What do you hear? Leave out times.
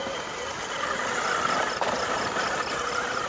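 Electric motors and gearboxes of 1/10-scale RC rock crawlers whining as they crawl over rocks, the pitch wavering with the throttle.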